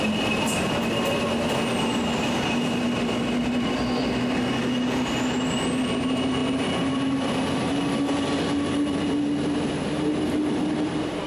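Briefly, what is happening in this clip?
Two English Electric Class 40 diesel locomotives passing at low speed, their 16-cylinder turbocharged engines running under a steady high whistle.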